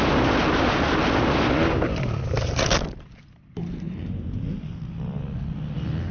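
Pit bike engine revving hard, mixed with a loud rush of wind and dirt noise. The sound dips briefly about three seconds in, then the engine runs on more steadily.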